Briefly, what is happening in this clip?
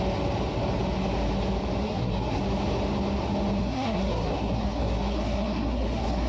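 Tokyu 8500 series electric train running at speed.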